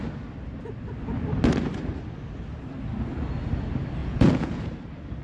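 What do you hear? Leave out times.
Aerial firework shells bursting.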